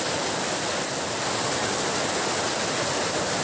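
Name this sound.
rain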